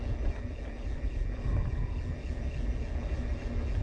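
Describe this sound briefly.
Mountain bike ride on dry dirt singletrack heard through an action camera: wind buffeting the microphone and tyres rolling over the trail make a steady rumble, with a constant buzz over it, and the sound changes abruptly a few times.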